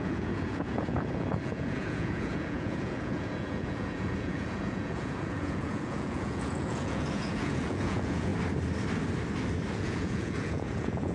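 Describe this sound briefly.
CSX freight train's tank cars and boxcars rolling past: steel wheels on the rails make a steady rumble, with clicks and clanks as they cross rail joints.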